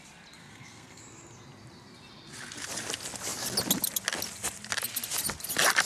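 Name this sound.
leaf litter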